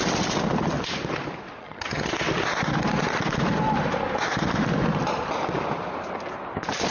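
Rapid automatic gunfire from machine guns and rifles in a sustained firefight, a dense clatter of shots that is heaviest near the start and again near the end.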